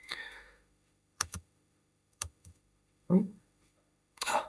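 A few sharp computer clicks while working a slide presentation that has misbehaved: a quick pair about one and a half seconds in, then two more around two and a half seconds. Short muttered sounds and breaths fall between them.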